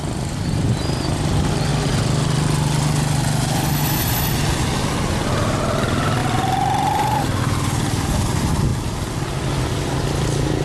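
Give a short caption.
Street traffic passing on a wet road.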